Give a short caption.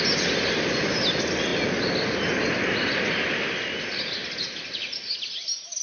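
Wind and sea noise on a cruise ship's open deck, with the rush of the ship's wake along the hull.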